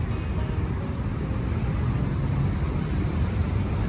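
Steady low outdoor rumble with no distinct events, most likely wind on the microphone mixed with distant traffic.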